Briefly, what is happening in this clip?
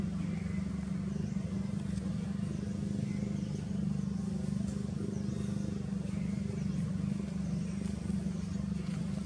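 A steady low mechanical hum.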